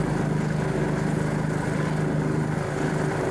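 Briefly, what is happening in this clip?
Rega Eurocopter EC145 rescue helicopter running on a rooftop helipad, its turbines and main and tail rotors making a steady loud hum.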